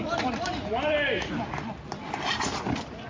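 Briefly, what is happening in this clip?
Dek hockey play: frequent sharp clacks of sticks striking the ball and each other on the rink.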